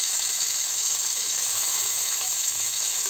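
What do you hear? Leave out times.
Chicken pieces sizzling in hot olive oil in a frying pan, with a few light clicks of the metal slotted spoon against the pan as the browned pieces are lifted out.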